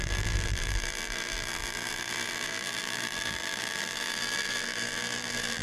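Mr Heater Big Maxx 80,000 BTU unit heater running with a steady buzz, which the owner puts down to the igniter buzzing the whole time the burner runs.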